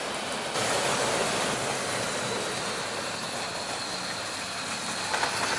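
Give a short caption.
Model trains running on a layout: a steady rushing rumble of small wheels on track and a light motor whine.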